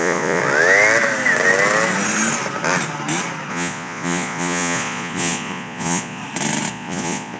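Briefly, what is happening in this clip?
Trials motorcycle engines blipped on and off as the bikes clamber over steep, rough ground, the pitch swooping up and down in short bursts of throttle.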